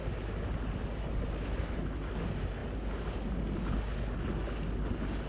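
Steady wind noise buffeting the microphone over the rush of water from a boat underway.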